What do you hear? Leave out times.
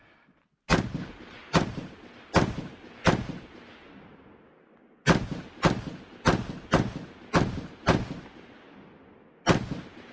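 Semi-automatic rifle fire in strings.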